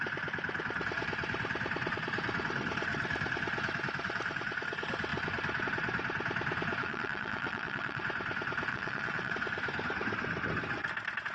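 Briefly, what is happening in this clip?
Fishing boat's engine running steadily with a fast, even beat.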